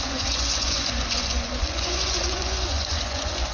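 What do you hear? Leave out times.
Traxxas TRX-4 G500 RC crawler driving over dry fallen leaves, which crackle and rustle under its tyres, with a few sharper snaps.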